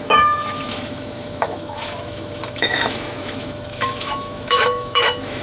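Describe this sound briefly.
Kitchen tongs clinking against a saucepan and a ceramic bowl while noodle soup is served. About a dozen short ringing clinks come at uneven intervals.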